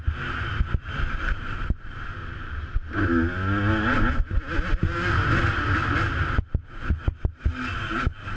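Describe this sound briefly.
Motocross bike engine revving hard and easing off as it is ridden around a dirt track, its pitch sweeping up as it accelerates out of turns, heard from a helmet-mounted camera with wind on the microphone.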